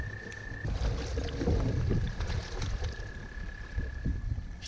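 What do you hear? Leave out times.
A person climbing into a canoe and shoving off: boots and gear knocking against the hull several times, over a heavy low rumble on the microphone.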